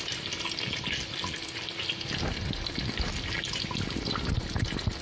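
Thick beef pasanda gravy simmering in a pan, with small pops and crackles throughout. Near the end come a few louder low plops as bubbles burst in the thick gravy.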